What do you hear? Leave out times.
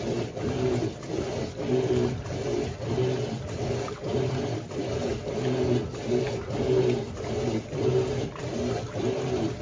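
Electrolux LQ11 top-load washing machine in its wash agitation: the motor hums steadily while the agitator churns the water and laundry in an even, rhythmic back-and-forth.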